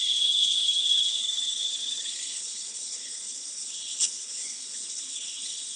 Parque da Cantareira - Núcleo do Engordador - Represa
register of activity